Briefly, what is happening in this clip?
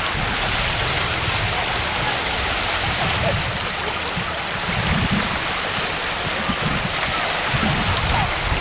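Small lake waves lapping and washing onto a sandy shore in shallow water: a steady splashing hiss.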